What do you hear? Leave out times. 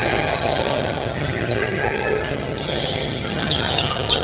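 Basketball game in a large, echoing gym: a ball bouncing on the hardwood court, with a steady stream of sharp knocks and players' voices calling out across the hall.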